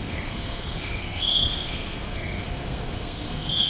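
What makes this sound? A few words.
songbird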